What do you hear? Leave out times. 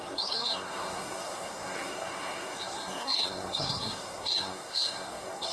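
A flock of white-faced whistling ducks calling: short runs of high, clear whistled notes, several times.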